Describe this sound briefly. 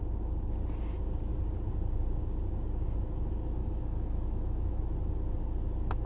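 2012 VW Jetta's four-cylinder turbo-diesel engine idling steadily in park, heard from inside the cabin.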